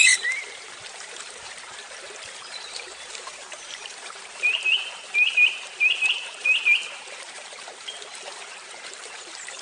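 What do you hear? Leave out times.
Steady hiss of running water with birds calling over it in four short bouts of quick high chirps.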